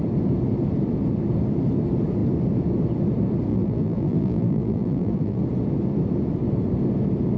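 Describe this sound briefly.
Steady cabin noise of a jet airliner in flight, heard inside the cabin from a window seat over the wing: the engines and rushing air blend into one constant low drone.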